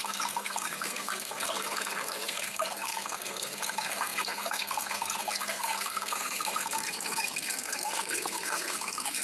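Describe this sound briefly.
Water steadily trickling and splashing down the steps of a small homemade thermocol (polystyrene) tabletop fountain onto wet pebbles, with a faint steady hum underneath.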